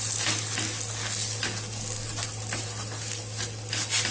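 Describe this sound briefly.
Melted butter sizzling in a hot pan as pav buns are pressed into it and toasted, with scattered crackles.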